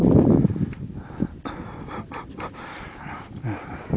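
Heavy panting breaths of a climber close to the microphone, from the effort of climbing at high altitude; loudest in the first second, then softer.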